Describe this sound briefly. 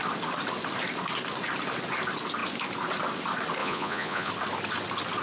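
Rain falling steadily.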